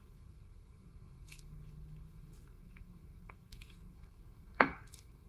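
Clear slime being piped from a piping bag into a tray of slime: soft, sticky clicks and crackles as the stream lands and folds, then one loud, sharp pop a little before the end as an air pocket bursts.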